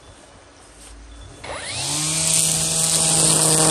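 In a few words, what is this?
string trimmer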